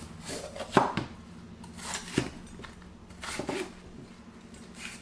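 Chef's knife cutting a red bell pepper on a plastic cutting board: a few separate knocks of the blade against the board, the sharpest about a second in, over a faint steady low hum.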